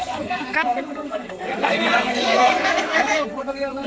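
A crowd of men talking over one another. The chatter is busiest from about two seconds in.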